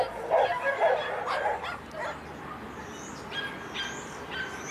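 Husky dog yipping and barking in quick repeated yelps, about two to three a second, which stop about two seconds in.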